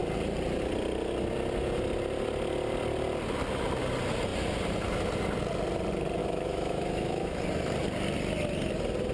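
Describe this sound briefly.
Gas-powered go-kart engine running at racing speed, repeatedly accelerating.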